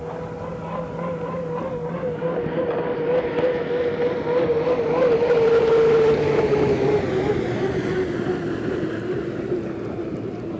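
Turbine-powered unlimited hydroplane running at speed past the microphone: a steady whine grows louder to a peak about halfway through, then drops in pitch and fades as the boat goes by.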